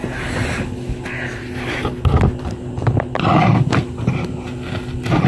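Hampton Bay Littleton 42-inch ceiling fan running with a steady low hum, overlaid by irregular rustling and knocks, the sharpest knock about two seconds in and a longer rustle around three and a half seconds in.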